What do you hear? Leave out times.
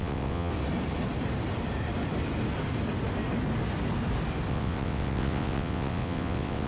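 Loaded autorack cars of a CSX freight train rolling steadily past, steel wheels running on the rails.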